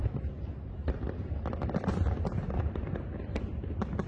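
Aerial firework shells bursting in quick succession: many sharp cracks over a continuous low rumble of booms.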